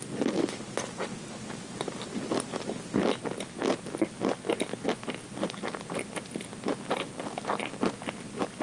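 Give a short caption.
Close-miked chewing of soft roll cake with cream.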